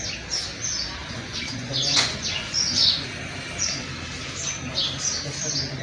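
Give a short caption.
Small birds chirping over and over, short high calls repeating throughout.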